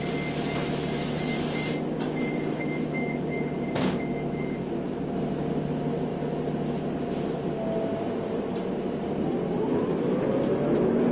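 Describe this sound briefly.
Diesel transit bus's Cummins ISL9 engine and Allison automatic transmission running under way.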